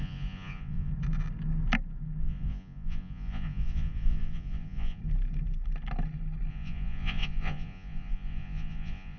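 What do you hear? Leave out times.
Loud, steady wind rush and rolling rumble from riding along a paved path, with occasional sharp clicks and rattles.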